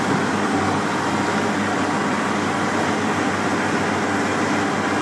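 Asphalt paver's diesel engine running steadily.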